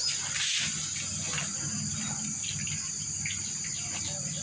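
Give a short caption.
Cats eating dry kibble, with scattered small crunches and clicks, over a steady high insect drone and occasional short high chirps.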